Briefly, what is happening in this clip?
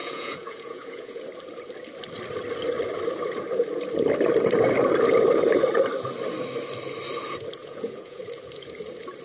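Scuba diver breathing through a regulator underwater: four long, loud rushes of exhaled bubbles, with a shorter, higher hiss of inhalation between them.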